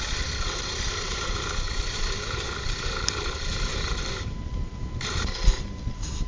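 Reciprocating saw cutting through wooden ceiling boards. It stops briefly twice in the last few seconds.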